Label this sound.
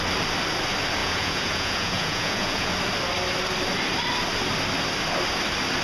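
stream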